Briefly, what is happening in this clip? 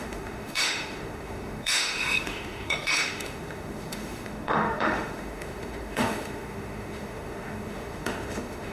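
A metal spoon and ladle clinking against a plate and the rim of a cooking pan: about ten sharp, separate clinks spread unevenly, as paneer cubes are pushed off the plate into thick spinach gravy and stirred in.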